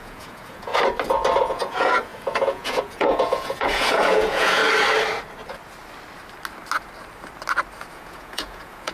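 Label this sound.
electric motor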